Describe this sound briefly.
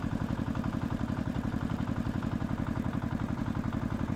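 Tractor engine idling steadily.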